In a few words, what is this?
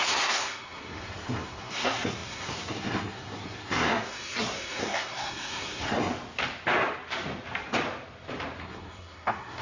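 nail gun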